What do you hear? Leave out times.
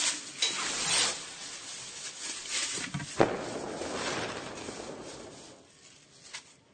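Plastic bag rustling and the hard shells of steamed crabs knocking and clattering as they are tipped into a plastic tub in a steel sink.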